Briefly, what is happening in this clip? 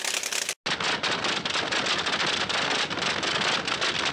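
Supercharged nitromethane engine of a fuel altered drag car running up close, a loud, rapid, even clatter of exhaust pulses.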